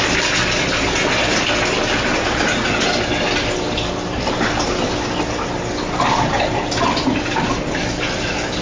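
Water steadily trickling and splashing in an aquaponic system, with a faint steady hum underneath.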